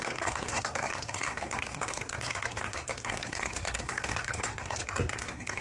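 Crowd applauding: many hands clapping in a dense patter that grows a little sparser and quieter toward the end.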